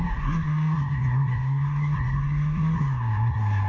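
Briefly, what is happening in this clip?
Turbocharged Chevette drifting, its tyres squealing almost without a break while the engine revs rise and fall over and over with the throttle.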